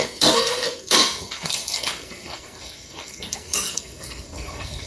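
Knife and fork clinking and scraping on a ceramic plate while gathering rice, beans and salad, with a few sharp clicks, the loudest about a second in.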